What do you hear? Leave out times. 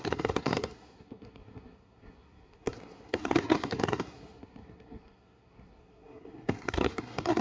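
Fireworks display.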